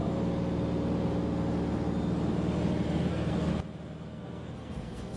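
Light aircraft's piston engine and propeller droning steadily, heard inside the cabin. About three and a half seconds in, the sound cuts abruptly to a quieter drone, and near the end a regular beat begins.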